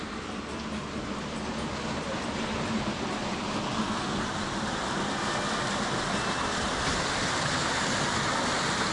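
Rushing water: a steady, even rush that grows gradually louder.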